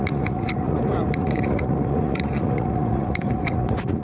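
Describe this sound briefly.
Fishing boat's engine running steadily under a constant high whine, with a steady rushing noise and irregular sharp clicks.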